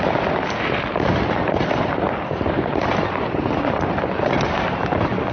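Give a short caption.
Fireworks and firecrackers going off all around: many sharp bangs over a dense, continuous crackle.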